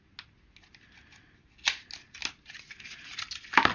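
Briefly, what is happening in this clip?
Small clicks and rustling of plastic packaging being worked open to get at 20700 vape batteries.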